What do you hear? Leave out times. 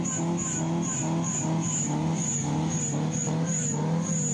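Off-road 4x4's engine revving up and down under heavy load as the vehicle churns through deep mud.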